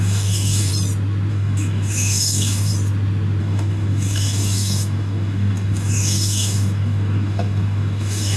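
Knife blade scraped along an oiled sharpening stone in five slow strokes, about one every two seconds, each a short hissing rasp. These are burr-removal strokes on a fine stone.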